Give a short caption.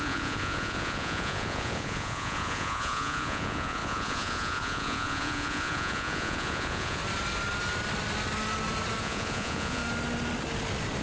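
Rotax Max Junior 125cc two-stroke kart engine at racing speed, its pitch climbing on the straights and falling back into the corners several times. Wind rushes on the onboard microphone underneath.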